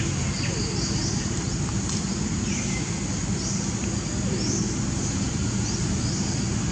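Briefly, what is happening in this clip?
Outdoor ambience.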